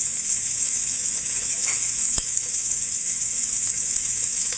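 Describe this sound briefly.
Bacon ends sizzling steadily in a pan as their fat renders out, a constant crackling hiss, with a few brief handling sounds over it.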